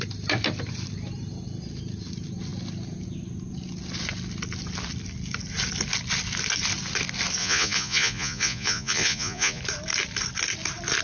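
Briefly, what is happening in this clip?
Pepper grinder cracking peppercorns.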